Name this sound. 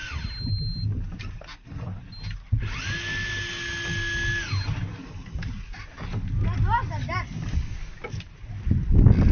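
electric reel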